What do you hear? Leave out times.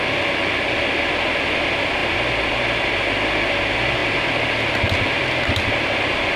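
Steady mechanical hum from a stopped KTM dirt bike, with a few short knocks scattered through it.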